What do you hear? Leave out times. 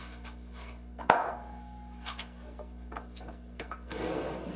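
Hand work on a stopped South Bend 9C metal lathe: scattered metal clicks and knocks as tooling and the chuck key are handled.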